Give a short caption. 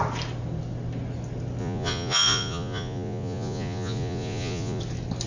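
Metal spoon clinking against a small glass bowl while scooping out dry spice rub.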